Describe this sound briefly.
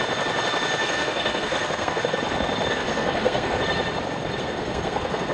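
CH-47 Chinook tandem-rotor helicopters running, one hovering and one turning its rotors on the ground.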